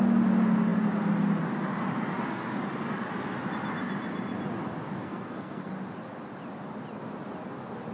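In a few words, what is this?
warning siren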